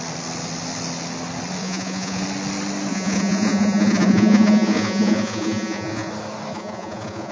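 Electric motor of a large RC model Tucano turning a Thrustmaster 20x8 propeller at full power on its takeoff run. It is a steady propeller drone that grows louder as the plane passes close, loudest about four and a half seconds in, then fades as it climbs away.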